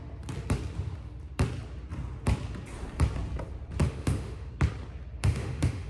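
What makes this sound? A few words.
basketball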